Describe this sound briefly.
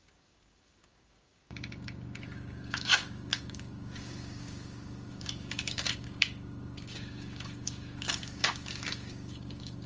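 Tape and resist being handled and peeled off a steel cutlass guard.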